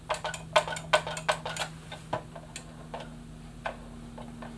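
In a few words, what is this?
foot controller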